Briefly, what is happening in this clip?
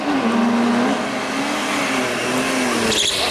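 Race cars climbing a tight mountain road one after another, their engines revving hard, rising and falling in pitch through gear shifts and corners. The sound breaks off abruptly at several cuts between cars.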